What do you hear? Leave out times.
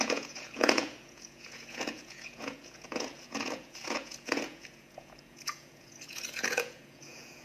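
Close-up crunching and chewing of purple ube sweet potato chips.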